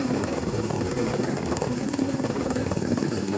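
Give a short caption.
Several classic motorcycle engines idling steadily together, waiting to start.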